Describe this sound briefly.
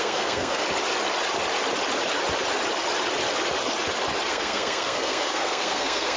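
Waterfall: a steady, unbroken rush of falling water, hissy and bright, with little low rumble.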